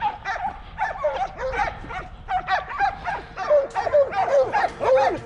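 Hunting dogs baying on a wild boar hunt: rapid, overlapping yelps, each dropping in pitch, about three or four a second, growing louder toward the end.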